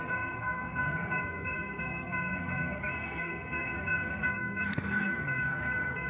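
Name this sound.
crossing bell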